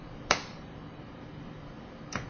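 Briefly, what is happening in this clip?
Small clicks and light taps of a plastic dropper tip against a metal 510 clear-tank atomizer as it is filled with e-liquid, a few with a brief bright ring.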